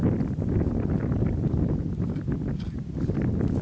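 Wind buffeting the microphone: a steady low rumble with a rough, fluttering texture.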